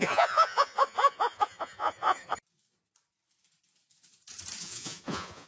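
A dog yipping in a quick run of about a dozen high barks, each rising and falling in pitch. After a sudden cut to silence come scuffling and thumps of a dog scrambling onto a couch.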